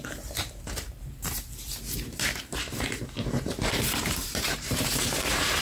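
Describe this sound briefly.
Paper bills and the plastic pages and envelopes of a ring binder being handled: quiet rustling and crinkling with light taps and clicks, a few louder ones scattered through.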